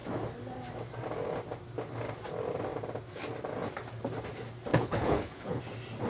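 Dull thuds and rustling of bedding as a person throws himself and lands on a pile of blankets and pillows on the floor, several knocks in all, the loudest about two thirds of the way in.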